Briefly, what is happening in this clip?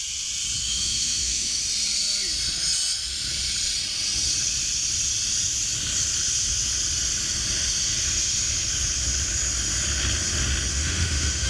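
Zip line trolley's pulleys running along the steel cable with a steady high hiss, mixed with wind rushing over the microphone.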